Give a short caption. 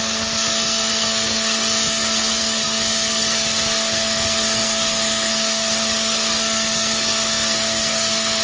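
A 3536 brushless outrunner motor spinning an 8x6 three-blade propeller on a thrust stand.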